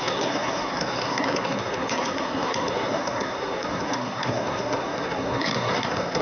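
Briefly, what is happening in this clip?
Garden-railroad model train of coal hopper cars rolling along its track, heard from on board: a steady rolling clatter of the wheels on the rails.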